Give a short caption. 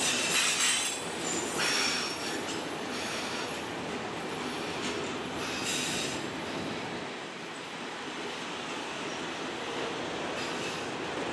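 Empty autorack freight cars rolling past on a curved track: a steady rumble and clatter of wheels on rail, broken several times by brief high-pitched screeches from the wheels.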